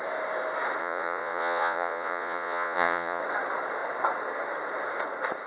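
Inside a JR West 213-series electric train car as it starts moving slowly again: a steady noise in the cabin, with a brief tone near the start and a few sharp clicks later on.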